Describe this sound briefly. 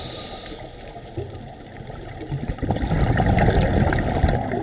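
Scuba diver breathing through a regulator, heard underwater through the camera housing.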